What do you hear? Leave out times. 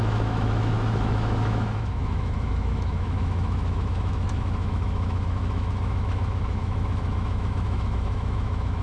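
Piston engine and propeller of a small single-engine light aircraft running steadily, heard from inside the cockpit during taxi.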